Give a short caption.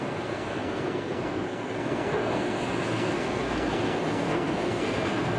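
Empty autorack freight cars rolling past close by: a steady rumble and rattle of steel wheels on the rail.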